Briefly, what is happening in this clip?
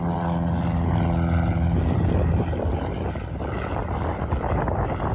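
Single-engine light propeller plane climbing out after takeoff.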